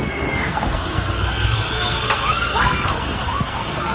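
Outdoor carnival ambience heard from up on a Ferris wheel: a steady low rumble and wind on the microphone, with several short high shrieks rising and falling about halfway through.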